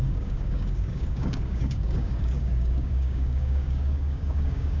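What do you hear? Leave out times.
Car driving along a winding mountain road, heard from inside the cabin: a steady low rumble of engine and road noise.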